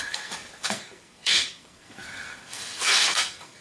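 Hand work on a motorcycle's front fork: scraping and rustling, a sharp knock about one and a half seconds in, and a louder rasping noise near the end.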